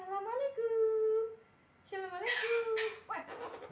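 Sulphur-crested cockatoo vocalising in long, drawn-out, whining voice-like calls with held pitches and glides, two stretches with a short pause about halfway.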